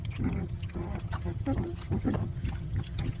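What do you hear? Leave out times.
A litter of three-week-old rough collie puppies giving many short, low calls one after another, over a steady low hum.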